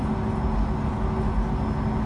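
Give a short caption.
Interior running noise of a MAN A23 articulated city bus under way: steady engine hum and road rumble at an even pitch.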